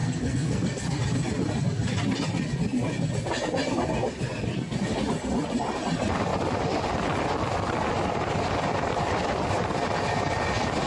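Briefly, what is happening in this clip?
12420 Gomti Express passenger train running along the track, heard from on board as continuous rail and running noise.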